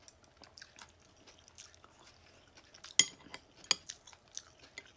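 Chopsticks and a ceramic soup spoon tapping against a bowl: faint scattered clicks, with two sharp clinks, one about three seconds in and another about a second later.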